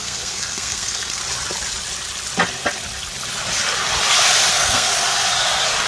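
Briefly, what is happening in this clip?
Marinated chicken pieces sizzling in hot oil and fried masala in a large metal pot as they are stirred in with a wooden spatula.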